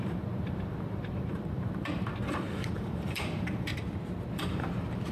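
Aviation snips cutting aluminum fascia: about half a dozen sharp, irregularly spaced clicks as the jaws close on the metal, most of them in the second half.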